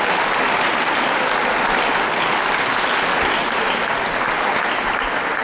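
Audience applauding, the applause slowly dying down.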